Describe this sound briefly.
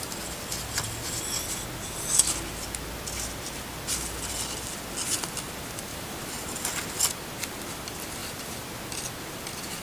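Strip of palm leaf crackling and rustling as gloved hands fold and bend it, in scattered faint crisp clicks.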